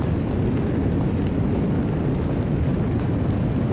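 Steady low rumbling noise of a dog sled running over a snowy track.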